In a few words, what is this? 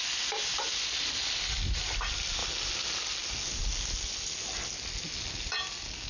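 sizzling oil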